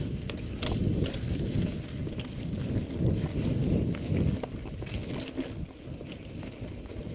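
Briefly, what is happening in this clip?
Jamis mountain bike ridden on dirt singletrack, heard from a handlebar-mounted action camera.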